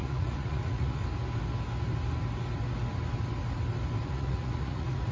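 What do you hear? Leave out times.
Compressor of a commercial water-cooled air-conditioning unit running steadily just after restart: a loud, even, low hum with a few faint steady higher tones over it.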